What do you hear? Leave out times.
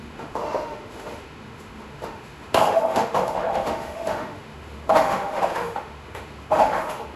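A small toy ball clattering on a tiled floor and knocking against metal furniture legs as a puppy bats it about: a handful of sharp knocks.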